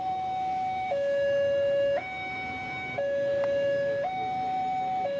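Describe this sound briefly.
Railway level-crossing warning alarm of a LEN crossing sounding through its TOA horn speaker.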